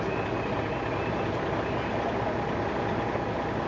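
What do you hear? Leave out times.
Fire engine running steadily at a working fire, a loud even rumble with a steady hum over it.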